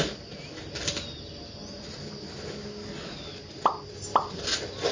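Packing tape on a small cardboard parcel being slit and scraped open by hand: a couple of scratchy strokes, then a quick cluster of sharp scrapes and short tearing squeaks near the end.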